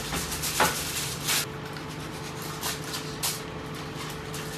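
Aluminium foil crinkling and rustling a few times as a foil-lined tray of chicken is handled, over a steady low hum.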